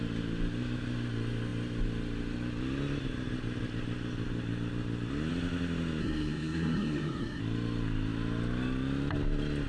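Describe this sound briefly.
Honda CB500F's parallel-twin accelerating hard.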